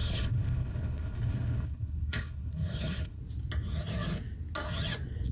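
10-inch fine-cut mill file drawn across a small brass piece clamped in a vise, cleaning up the saw-cut edge to a smooth finish. A handful of separate soft rasping strokes, roughly one a second.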